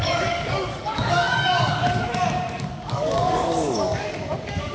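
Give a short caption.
A basketball dribbled on a hardwood gym floor.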